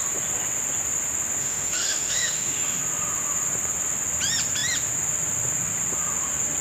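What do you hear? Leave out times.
Steady high-pitched insect drone.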